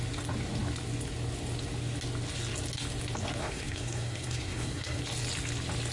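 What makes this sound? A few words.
frying bacon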